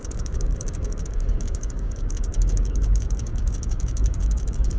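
A fast, dense rattling of clicks, steady throughout, with a low rumble underneath.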